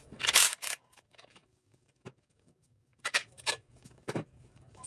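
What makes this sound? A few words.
metal tools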